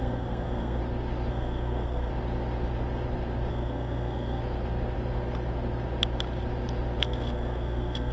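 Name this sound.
hum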